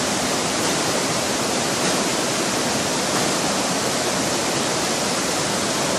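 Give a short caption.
Steady rush of a mountain river and waterfall in flood, swollen with muddy water after heavy rain, pouring over rocks and boulders.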